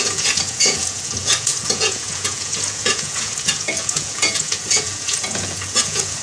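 Sliced onions and whole spices frying in oil and ghee in an aluminium pressure cooker, sizzling steadily, while a spoon stirs them, scraping and clicking against the pot's sides at irregular moments.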